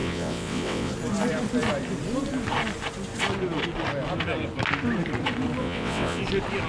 Rue de la Barbotière, Gujan-Mestras, France - Pétanque des anciens pêcheurs
Quand on revient vers la ville après avoir laissé derrière nous les cabanes de pêcheurs, je découvre de nombreux joueurs de pétanque. C'est sérieux. Nombreux ont les cheveux blancs et j'imagine sans peine qu'il s'agit d'anciens pêcheurs...
Enregistré pour le projet "Amusa Boca" produit par l'observatoire des imaginaires ruraux "Les nouveaux terriens".
Equipement : Zoom H6 et Built-in XY microphone